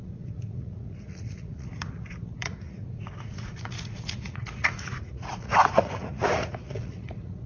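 Hands handling cardboard boxes and paper packaging: scattered light clicks and rustles, with two louder crinkles around six seconds in.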